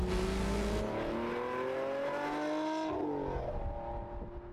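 A car engine accelerating hard, rising in pitch, dropping suddenly about three seconds in as it shifts up, then fading out near the end.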